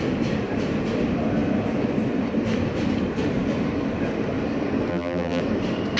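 Inside an R160A subway car running on the rails: a steady rumble of wheels on track with light clicks from rail joints. A thin, high wheel squeal starts near the end.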